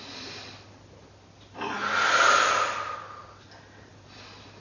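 A woman breathing audibly through a slow side-bend stretch: a faint breath at the start, one long, louder breath about two seconds in that trails off, and another faint breath near the end.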